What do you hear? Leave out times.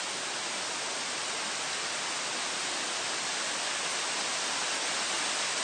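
Mountain river rushing over rapids and boulders, a steady hiss of water.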